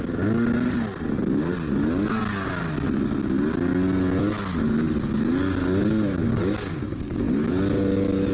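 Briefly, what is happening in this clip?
Dirt bike engine revving in repeated short throttle bursts.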